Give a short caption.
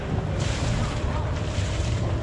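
Wind on the microphone and sea water washing against the hull over a steady low hum from the boat.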